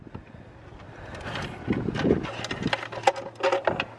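Broken metal pieces of a snapped connecting rod clinking, scraping and rattling in an oil-soaked engine oil pan as it is rummaged through and tipped, a quick run of light metallic clicks and knocks that starts about one and a half seconds in.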